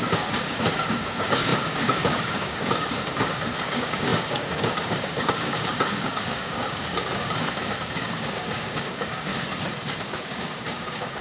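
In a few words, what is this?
steam train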